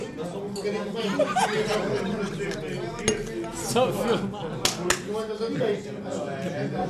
restaurant: Carnival 2010 - 2 restaurant: Carnival 2010